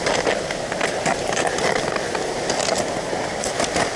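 Crampons on an ice climber's boots crunching and knocking into snow-covered waterfall ice, a dozen or so irregular sharp crunches and knocks.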